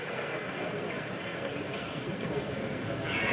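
Arena crowd noise between songs: a wash of audience chatter with a few scattered claps. It swells near the end as held tones come in.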